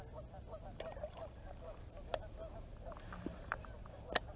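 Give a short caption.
A flock of birds calling over and over, many short overlapping calls. A few sharp knocks come through.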